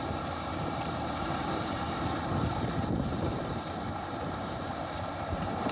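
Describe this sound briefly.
Rice combine harvester's engine running steadily as it cuts through the field, growing slightly fainter as it moves away.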